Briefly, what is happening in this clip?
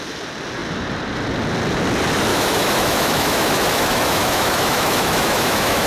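Airflow rushing over the microphone of a camera mounted on the wing tip of a radio-controlled glider in flight.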